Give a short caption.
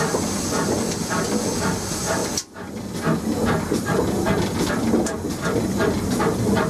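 Footplate sound of a GWR 57xx 0-6-0 pannier tank steam locomotive.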